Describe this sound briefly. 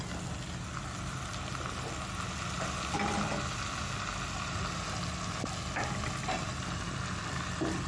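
Chopped onion and garlic frying in oil in a pot, a steady sizzle.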